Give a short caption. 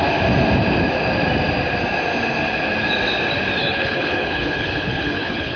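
Taipei Metro C371 refurbished train pulling into an underground station and braking to a stop.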